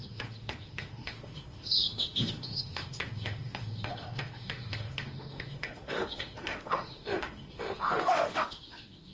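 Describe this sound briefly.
Hens pecking couscous off a plastic plate: rapid, irregular tapping, with chicks peeping high and hens clucking.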